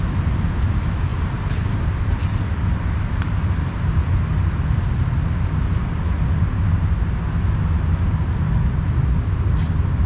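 A steady low rumble of road traffic, with faint, sharp, scattered clicks of a cat crunching dry kibble.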